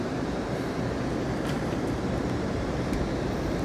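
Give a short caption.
Steady running noise of an Amtrak passenger train in motion, heard from inside the coach, with a few faint high clicks.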